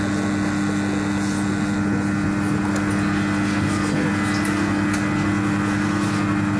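A steady low hum made of a few even tones, with a few faint light clicks.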